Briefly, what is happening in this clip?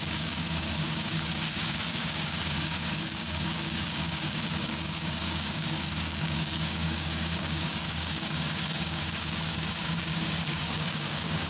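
Fish steaks and small whole fish shallow-frying in hot oil in a pan: a steady sizzle.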